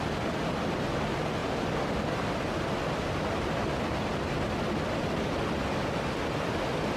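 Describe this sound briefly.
Waterfall pouring down a rock face and cascading over mossy boulders in a creek: a loud, steady rush of falling water.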